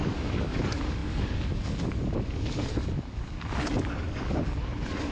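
Wind rushing over the microphone of a mountain bike moving along a trail, with scattered knocks and rattles from the bike over bumps.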